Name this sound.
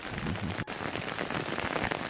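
snowfall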